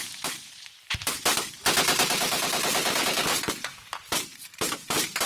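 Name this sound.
gunfire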